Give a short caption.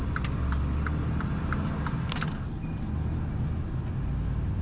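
Tractor-trailer's diesel engine running steadily, heard inside the cab.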